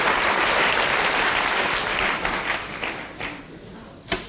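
Theatre audience applauding, the clapping dying away over the last couple of seconds. Near the end a single sharp knock as the wooden stepladder is set down on the stage.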